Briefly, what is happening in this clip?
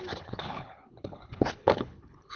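Close eating sounds: chewing and crunching with clicks and scrapes of fingers against steel bowls, broken by several loud rubbing, knocking swells from the phone being handled against the microphone.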